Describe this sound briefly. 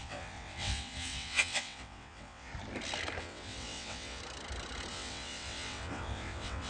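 Mountain bike being ridden on a trail, heard from a handlebar mount: tyre and drivetrain noise with scattered sharp rattles and knocks from the bike over bumps.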